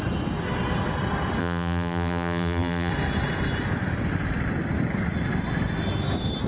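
Steady road traffic noise from vehicles passing close by, including a tractor, as a loud continuous rumble.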